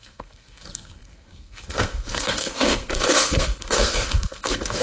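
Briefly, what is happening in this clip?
Hands squishing, stretching and folding a large lump of glittery homemade slime: bursts of many small clicks and pops from the slime, broken by a few quiet pauses.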